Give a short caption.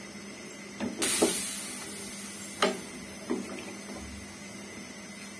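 Wooden spoon stirring rice in a steel pot of hot water, with a few faint knocks of the spoon against the pot over a steady low hum.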